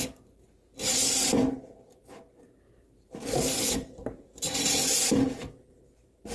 Sound effects > Other mechanisms, engines, machines
COMAv-Samsung Galaxy Smartphone, CU Seerite 6X6 Opaque Projector, Focus, Slide In, Out Nicholas Judy TDC
A Seerite 6X6 Opaque projector sliding focus in and out.
slide, out, seerite-6x6-opaque, foley